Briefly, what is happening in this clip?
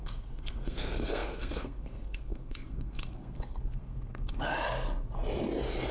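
Close-miked chewing of soft pig's brain, with many small wet mouth clicks.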